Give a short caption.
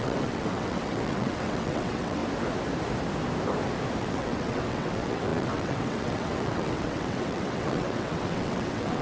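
Steady roar of rushing water in the River Devon's gorge at Rumbling Bridge.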